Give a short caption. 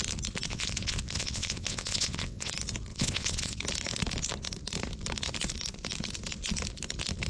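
Rounded beach cobblestones clattering and crackling as the surf rolls them over one another.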